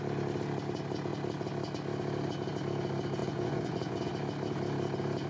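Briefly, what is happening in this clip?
Suzuki LT500R Quadzilla's 500cc two-stroke single, through an FMF Fatty pipe and Powercore silencer.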